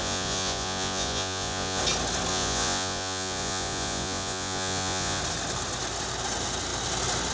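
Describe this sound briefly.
Heavy diesel engines of excavators and a concrete mixer truck running steadily.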